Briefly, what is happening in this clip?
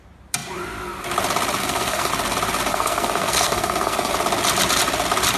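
LIDIX ML-2V banknote counting and sorting machine starting up and feeding a stack of notes through at high speed.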